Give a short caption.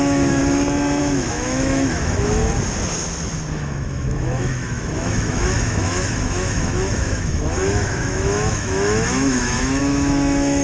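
1999 Arctic Cat ZR500 snowmobile's two-stroke engine running under way, revving up and easing off several times and holding steady high revs in between.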